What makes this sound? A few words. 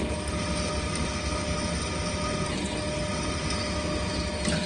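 drill press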